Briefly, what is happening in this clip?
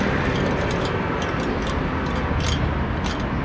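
Street traffic noise.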